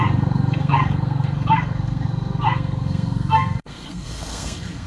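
Short animal calls repeated about every 0.8 seconds, five in all, over a steady low hum. Both stop suddenly about four seconds in, leaving a much quieter outdoor background.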